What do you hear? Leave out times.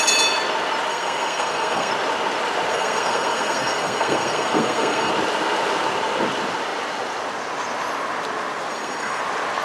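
PCC streetcars rolling on steel rails, with a steady squeal from the wheels on curved track.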